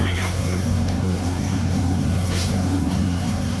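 Steady low mechanical hum with a faint constant tone above it, unchanging throughout, with no clank of the bar.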